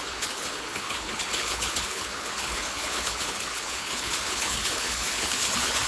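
Model electric train rolling along the layout's track: a steady rushing with faint ticking of the wheels over the rails, growing gradually louder as it approaches.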